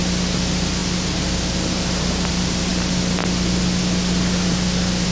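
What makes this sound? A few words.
background noise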